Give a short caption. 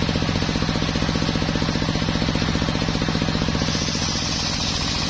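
Homemade circular sawmill's large blade ripping a teak log.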